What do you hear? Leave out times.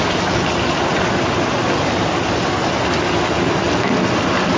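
Pan of chicken curry cooking on a gas stove: a steady hiss.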